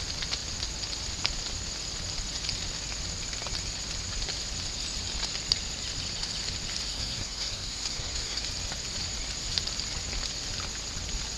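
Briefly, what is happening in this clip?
Steady hiss of rain with scattered ticks of drops landing.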